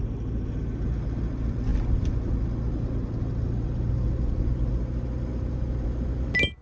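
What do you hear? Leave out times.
Car driving on a paved road, heard from inside: a steady low rumble of engine and tyres.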